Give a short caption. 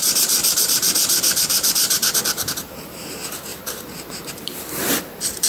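Felt-tip marker nib rubbing on paper in rapid back-and-forth colouring strokes.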